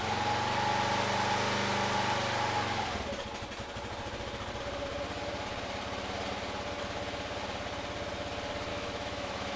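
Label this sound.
motorcycle engine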